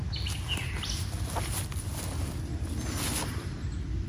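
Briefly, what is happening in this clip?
Outdoor ambience.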